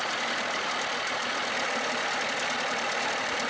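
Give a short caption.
Evinrude 25 hp two-stroke outboard engine running steadily just after a cold start, with its thermostat fitted and still warming up toward opening.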